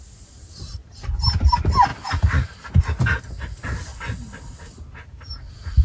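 A French bulldog panting in short uneven runs of breaths, with a second burst of panting near the end.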